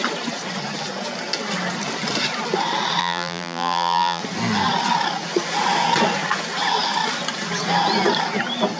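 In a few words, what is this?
animal call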